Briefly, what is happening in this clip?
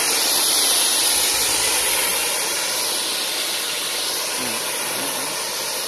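Ground fountain firework (a foil-wrapped cylinder) spraying a column of sparks, giving a steady high hiss that swells and eases slightly as it burns.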